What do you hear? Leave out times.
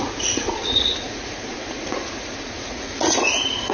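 Tennis racquets hitting a ball back and forth in a long rally on a hard court.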